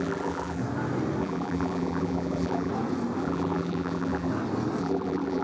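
Several BriSCA F1 stock cars' V8 engines running hard together as the pack races around the oval, a loud, steady blend of engine noise.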